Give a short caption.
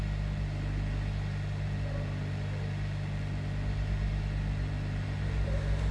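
Hot air rework station blowing: a steady fan hiss over a low hum, heating a thick circuit board so the chip can be soldered.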